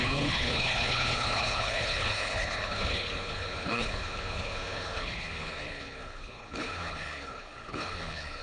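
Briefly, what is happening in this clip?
1996 Suzuki RM250's single-cylinder two-stroke engine being ridden hard: repeated rising revs as it pulls through the gears.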